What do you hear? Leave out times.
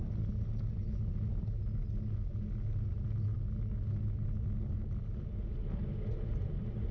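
Steady, loud wind rumble buffeting the microphone of a camera on a moving road bike, heaviest in the low end.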